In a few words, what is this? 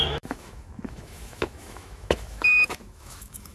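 train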